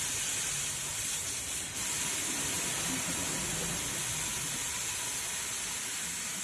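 Air hissing steadily out of a car tyre through a dial pressure gauge's hose fitted to the valve, as the tyre is let right down. The hiss starts abruptly and dips briefly near the end.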